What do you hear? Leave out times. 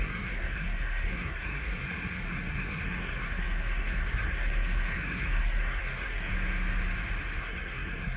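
Wind and road noise rushing past a camera mounted low on the front splitter of a 2016 Dodge Viper ACR at speed.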